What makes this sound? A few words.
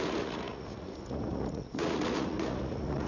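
fireworks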